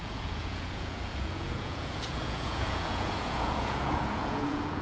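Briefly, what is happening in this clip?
City street traffic on a rainy day, tyres on wet road under a steady low rumble.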